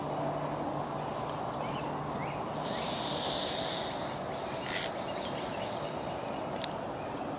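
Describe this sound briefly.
Steady outdoor background noise by a creek.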